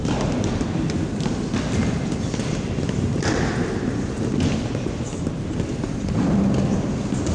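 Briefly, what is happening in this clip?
Hard-soled shoes of a column of cadets stepping down stone stairs: a loose run of small clicking footfalls.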